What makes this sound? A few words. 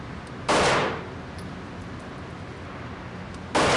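pistol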